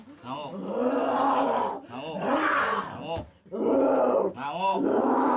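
A person crying out in a string of loud, drawn-out howls and groans, several in a row with short breaks, the pitch wavering and warbling between them. These are wordless cries, not speech.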